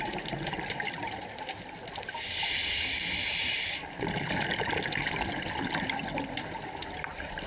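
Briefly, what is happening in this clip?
Scuba diver breathing through a regulator underwater.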